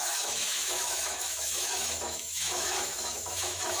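A spoon stirring sugar and water in a steel saucepan, scraping the undissolved granules against the bottom of the pan as the sugar syrup is started.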